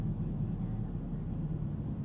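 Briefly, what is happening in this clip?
Steady low road-and-engine rumble of a car driving at speed.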